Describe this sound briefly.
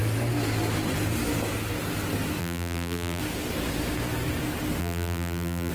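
Engines running steadily, their pitch rising and falling as they rev, with two swells.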